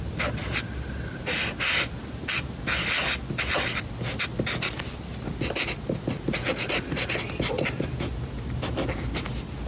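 Black felt-tip marker drawing on lined paper, then writing letters near the end: many short, faint, irregular strokes.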